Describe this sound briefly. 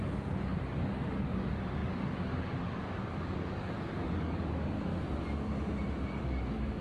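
Steady road traffic noise, with the low hum of vehicle engines coming and going.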